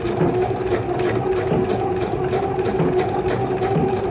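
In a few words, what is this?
sewing machine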